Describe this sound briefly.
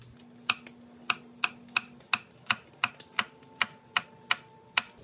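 Knife cutting vegetables on a wooden cutting board: scattered knocks.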